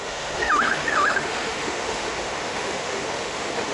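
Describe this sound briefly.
A river flowing gently over stones.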